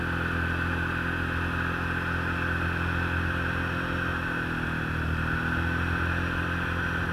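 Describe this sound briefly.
Engine of a vehicle being ridden along a snowy trail, running steadily at cruising speed.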